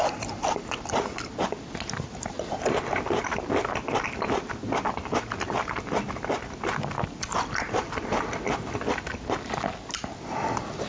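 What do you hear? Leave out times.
Whole cherry tomatoes being bitten and chewed close to the microphone.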